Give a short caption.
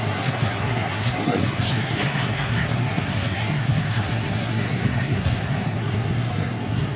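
Steady low running of parked fire trucks' engines, with indistinct voices in the background.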